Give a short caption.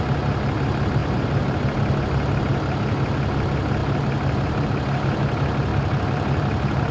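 A heavy vehicle's engine idling steadily, a low even hum.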